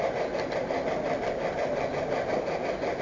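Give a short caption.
Model train rolling steadily along the layout track, a continuous rumble of small wheels on rail and the running gear of the train carrying the camera.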